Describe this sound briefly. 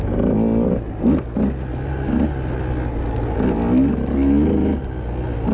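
Enduro dirt bike engine heard from the rider's position, revving up and dropping back again and again as the bike accelerates, shifts and slows along the trail.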